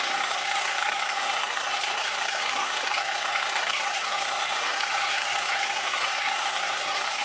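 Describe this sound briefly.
Kubota compact tractor's diesel engine running steadily at a low, even speed.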